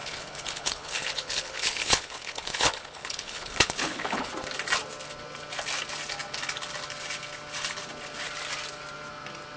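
Crinkling and rustling of a foil baseball-card pack wrapper in the hands as cards are handled, with a few sharp clicks about two to four seconds in.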